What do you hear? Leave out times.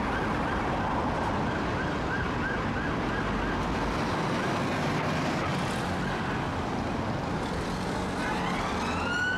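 British police car sirens in traffic: rising wails alternating with a fast yelp.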